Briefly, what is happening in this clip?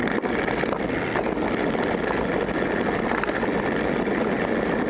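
Mountain bike rolling fast down a dirt singletrack: steady rush of wind on the bike-mounted microphone, with the bike rattling and clicking over the rough trail.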